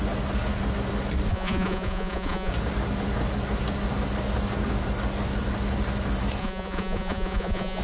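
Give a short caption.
Steady hum and low rumble of laundromat washing machines running.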